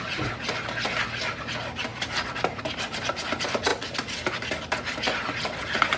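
A utensil stirring quickly in a dish, with steady scraping and clicking several times a second, as flour is mixed with hot chili liquid into a thickening slurry.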